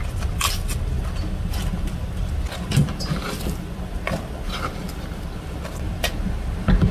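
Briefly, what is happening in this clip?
Food being handled in a stainless steel mixing bowl: sliced onion pieces dropped in among spring cabbage leaves, with light crisp rustles and clicks.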